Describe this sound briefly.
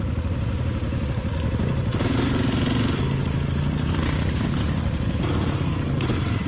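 Dirt bike engine running at low trail speed, its pitch rising and falling with the throttle, with clatter and knocks from the bike working over rough, rocky ground.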